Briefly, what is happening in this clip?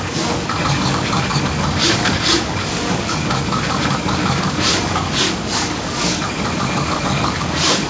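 Mycronic MY200LX-14 pick-and-place machine running: a steady mechanical hum broken by about a dozen short, sharp hisses at uneven intervals.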